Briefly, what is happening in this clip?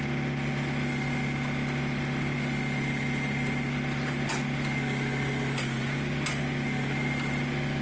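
Diesel engine of a John Deere 110 tractor loader backhoe running steadily while the machine is maneuvered slowly.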